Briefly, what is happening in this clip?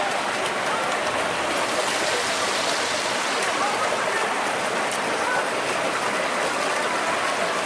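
Continuous splashing of several freestyle swimmers racing, with a faint murmur of voices mixed in.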